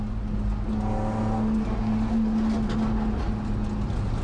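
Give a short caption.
A 2000 BMW E46's engine heard from inside its stripped-out cabin on a track lap. It is pulling hard, and its pitch climbs, holds and drops several times as the car speeds up and slows for corners.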